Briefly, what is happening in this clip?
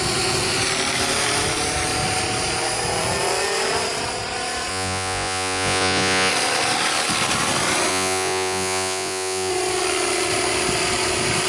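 SJM430 RC model helicopter in flight: a steady rotor and motor whine that swells and fades several times as it flies about. Its blades are still out of track and it still has some vibration, as the owner notes.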